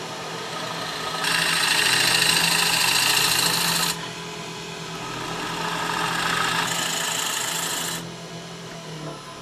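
Wood lathe running with a steady hum while the spinning sycamore is worked, giving two stretches of loud hissing scraping: the first about one and a half seconds in, the second around seven seconds in. The hum drops out near the end.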